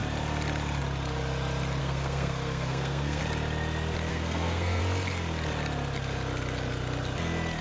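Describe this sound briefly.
Motorcycle engine running under load on a rough gravel climb, its pitch rising and falling with the throttle.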